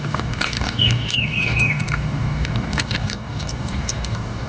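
Brass .38 Special cartridges clicking and clinking against each other and against the steel of a Rossi R351 revolver as they are pushed one at a time into the open cylinder. A short run of falling chirps comes about a second in.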